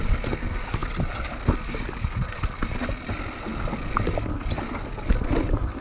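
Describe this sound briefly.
Mountain bike rattling over a rocky trail, with tyres, chain and suspension knocking on the rocks.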